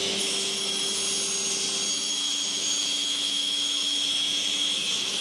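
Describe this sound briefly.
Panel saw blade spinning at full speed with a steady motor hum and whine.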